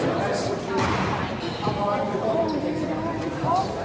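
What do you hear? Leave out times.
Voices and calls echoing in a large gymnasium, with a few sharp thuds on the hardwood floor.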